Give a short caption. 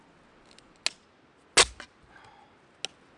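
Dry firewood being snapped by hand.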